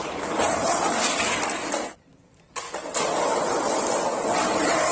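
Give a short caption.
Skateboard wheels rolling on rough concrete.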